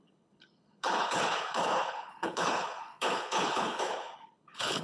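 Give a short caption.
Cordless power tool running in a string of short bursts with a pulsing chatter.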